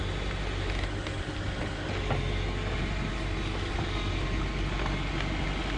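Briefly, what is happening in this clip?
Hydraulic excavator diesel engines running steadily, with occasional short clanks.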